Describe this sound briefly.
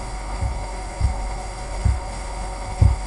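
Steady electrical hum in the recording.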